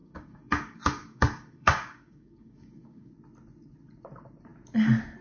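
A baby slapping her hand on a plastic high-chair tray scattered with avocado pieces: four sharp smacks in quick succession about half a second in.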